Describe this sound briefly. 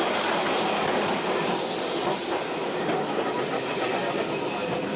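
A tram passing close by in the street, its wheels clattering over the rails.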